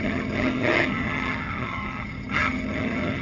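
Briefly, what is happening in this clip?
Can-Am Outlander utility ATV's engine revving up and down as it is ridden hard along a rough dirt trail. Sharp knocks and clatter from the machine come over bumps now and then.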